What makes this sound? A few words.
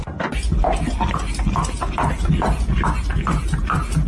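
percussion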